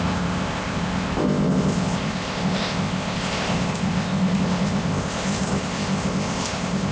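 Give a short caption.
Steady low engine drone with a constant hum over a wash of noise.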